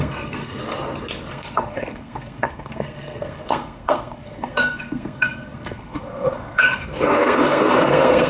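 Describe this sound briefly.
Metal spoon and chopsticks clinking and scraping against porcelain bowls of instant ramen, in scattered sharp clicks.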